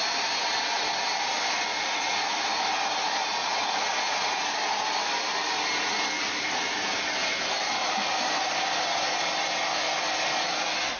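Hair dryer blowing steadily while drying wet clothes, then switched off near the end, its noise dying away over about half a second.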